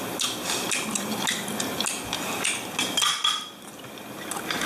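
Clicks and clinks of tableware being handled at a meal: cutlery, plates and baked clam shells knocking lightly against each other, a few sharp taps a second with a quick cluster about three seconds in.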